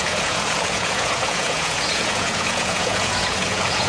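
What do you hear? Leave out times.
Small waterfall of a decorative fountain splashing steadily into its shallow pool, a continuous rush of falling water.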